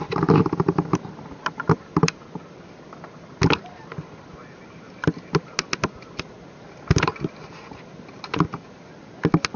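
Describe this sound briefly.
Irregular sharp clicks and knocks.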